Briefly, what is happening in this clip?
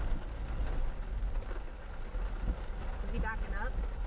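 Heavy rain beating on a pickup truck's roof and windshield, heard from inside the cab over the steady low rumble of the truck's engine running.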